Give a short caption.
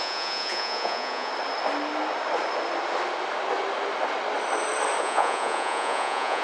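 A Chichibu Railway 1000 series electric train (an ex-JNR 101 series) pulls into the platform at low speed under steady running noise, with high wheel squeals and a few sharp clicks.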